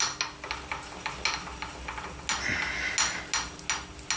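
Milling machine cutting a slot in a small metal plate with an end mill: the spindle runs with a steady low hum while the cut gives an irregular run of sharp ticks and clinks, which stop near the end.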